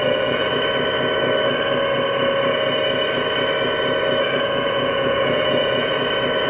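Hydraulic pump of a scale RC hydraulic excavator whining steadily with several high tones over a fast buzzing ripple, as the machine swings and dumps its bucket of topsoil.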